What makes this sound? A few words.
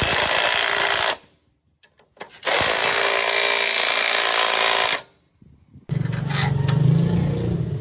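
power tool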